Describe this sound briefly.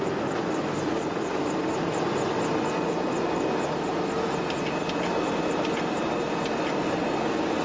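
Helicopter turbine engine and rotor heard from inside the cockpit while it sits on the helipad just after landing: a loud, steady din with a high whine.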